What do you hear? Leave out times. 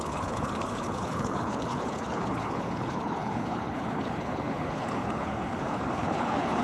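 Road traffic.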